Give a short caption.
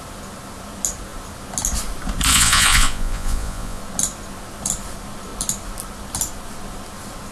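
Computer mouse and keyboard clicks: scattered light clicks and keystrokes while selecting and linking text in an editor.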